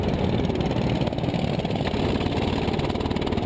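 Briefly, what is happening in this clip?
Go-kart engine running hard on track, its pitch rising and falling as it speeds up and slows for corners.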